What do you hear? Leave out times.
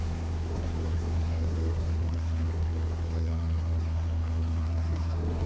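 Cessna single-engine light aircraft's piston engine and propeller running steadily in flight, heard from inside the cabin as a loud, deep, even drone with steady overtones.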